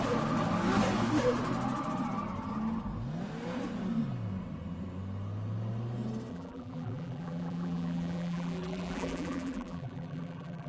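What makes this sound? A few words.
car engine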